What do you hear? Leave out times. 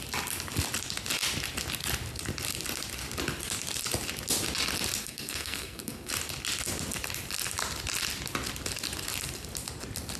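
Thin plastic packets crinkling and crackling as hands squeeze and crumple them to push soft clay out. The crackles come thick and irregular, with a few short pauses.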